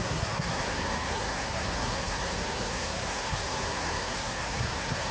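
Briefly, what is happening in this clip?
Steady hum of a class 221 Voyager diesel-electric multiple unit idling at a distance.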